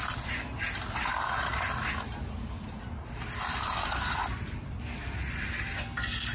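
Hand trowel scraping over the face of a freshly cast concrete countertop in a series of short strokes, burnishing the setting concrete to a smooth, hard finish.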